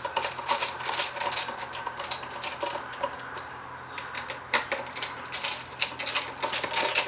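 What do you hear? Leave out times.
Hand screwdriver driving T15 Torx screws into the metal housing of a PCM (engine computer).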